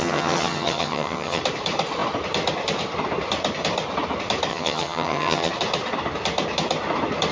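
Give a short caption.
Freight train passing at full speed.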